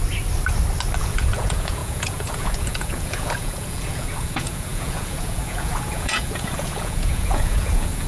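Roast chicken being pulled apart by hand and eaten: scattered small clicks and smacks, one sharper click about six seconds in, over a steady low rumble of wind on the microphone and a thin steady high whine.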